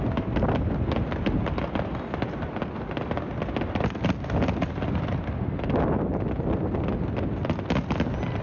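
Aerial firework shells bursting in quick succession: a continuous run of loud bangs and crackling, several reports a second.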